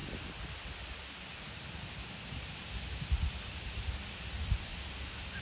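Steady high-pitched insect chorus over a low rumble, with two soft low thumps in the second half.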